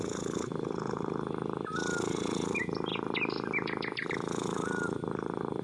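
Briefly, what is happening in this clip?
Cat purring steadily in an even pulsing rhythm, with small birds chirping.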